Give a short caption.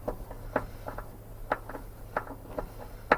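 Screwdriver turning screws to fasten a cargo shade retaining clip.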